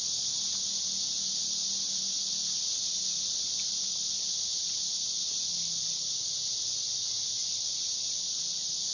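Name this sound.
revolver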